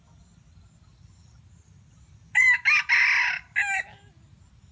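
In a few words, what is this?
rooster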